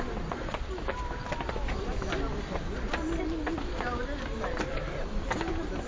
nikkō, tōshō-gu shrine, path of the 200 steps
on the path of the 200 steps a stairway leading to the grave monument of Tokugawa leyasu the founder of the Tokugawa dynasty. while walking up a boy slips of the steps and fells down, other kids laugh out loud, then the walk up the stone steps continous.
international city scapes and topographic field recordings